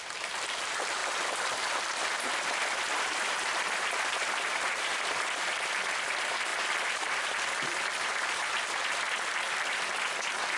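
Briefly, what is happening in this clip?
Audience applauding: a few scattered first claps.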